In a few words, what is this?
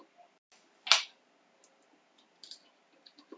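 hand tools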